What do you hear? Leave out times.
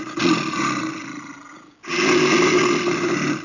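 Brown bear roaring.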